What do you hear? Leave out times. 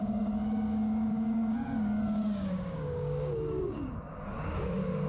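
Freestyle FPV quadcopter's four brushless motors (PyroDrone Hyperlite 2207 2522KV) spinning 5-inch tri-blade props, a steady buzzing whine heard from the onboard camera.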